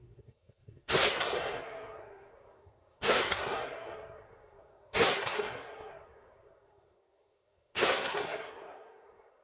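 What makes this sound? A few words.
rifle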